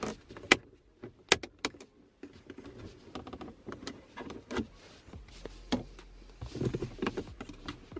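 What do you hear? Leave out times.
Plastic centre-console trim on a MK3 Ford Focus RS being prised off with plastic trim tools: many sharp clicks and snaps as the retaining clips pop free, among scraping and rubbing of plastic on plastic.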